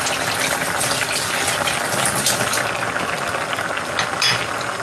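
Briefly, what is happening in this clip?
Brown stew sauce simmering in an aluminium pot with a steady low bubbling, broken by about a dozen short clinks and knocks of utensils and pot that come in small clusters.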